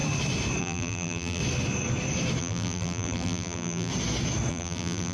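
Steady outdoor background noise: a low rumble and hiss, with a thin high steady whine throughout and a second, fainter tone that fades out about halfway through.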